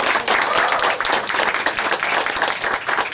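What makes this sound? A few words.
applause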